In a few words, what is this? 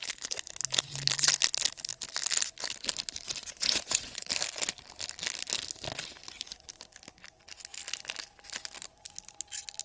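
card wrapper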